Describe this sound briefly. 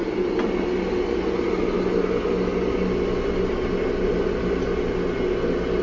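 Steady droning hiss and hum of a heavily amplified phone recording in a quiet house, the recording that is said to catch an unexplained child's crying from upstairs.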